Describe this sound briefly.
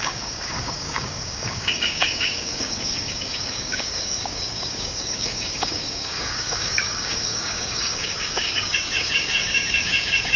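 Chorus of insects chirping: a steady high-pitched trilling throughout, with louder bouts of rapid pulsed chirping coming in a few times.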